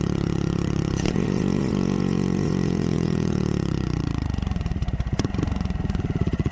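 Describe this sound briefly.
Honda Monkey 125's single-cylinder four-stroke engine under way.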